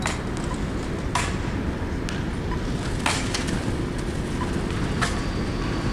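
Urban outdoor ambience: a steady low rumble of traffic, with five sharp clacks scattered through it.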